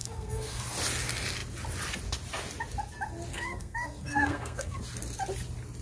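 Young puppies whimpering in a run of short, high squeaks, most of them about two and a half to four and a half seconds in, over a steady low hum.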